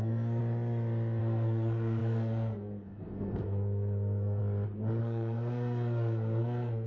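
Straight-piped car exhaust, heard inside the cabin, droning steadily as the car pulls away under throttle. It drops off for a moment about three seconds in with a little crackle, then drones again from about five seconds in.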